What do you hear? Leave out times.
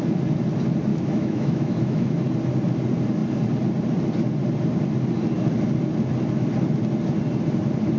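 Steady in-flight cabin noise of a jet airliner heard from a window seat: the even, low rushing of the engines and the airflow over the fuselage, unchanging throughout.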